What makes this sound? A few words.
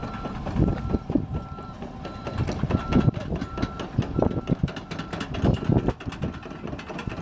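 excavator alarm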